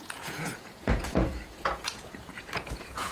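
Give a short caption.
A man chewing a mouthful of rice and grilled beef: quiet mouth and chewing noises with scattered sharp clicks.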